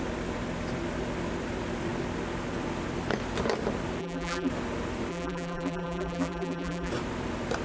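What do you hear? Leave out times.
Steady hum of a running motor or fan, with several sharp metallic clinks from a wrench and steel pipe being handled at a bench vise.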